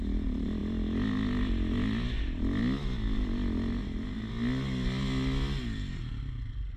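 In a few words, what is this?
dirt bike engine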